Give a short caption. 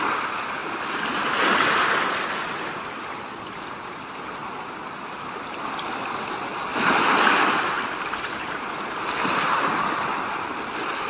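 Small sea waves washing in and drawing back over a shore.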